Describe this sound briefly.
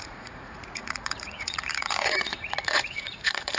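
Fingers rubbing and peeling rubbery Plasti Dip overspray off the tire's edge at the rim.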